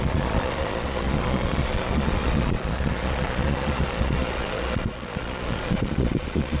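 SBB Re 4/4 II electric locomotive running light and moving slowly away, with a steady hum from its motors and cooling blowers. Wind buffets the microphone in irregular low thumps throughout.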